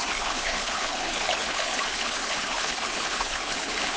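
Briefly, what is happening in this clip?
Small waterfall, several streams falling over rocks and splashing steadily into a shallow pool.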